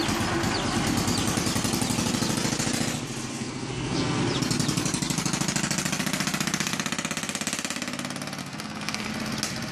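Tuk tuk engine running with a fast, even putt-putt as the vehicle drives along, the engine easing off briefly about three and a half seconds in and again about eight and a half seconds in.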